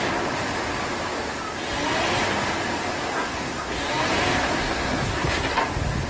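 Air rowing machine's fan flywheel whooshing, swelling with each stroke about every two seconds. A few sharp clicks near the end as the rowing stops.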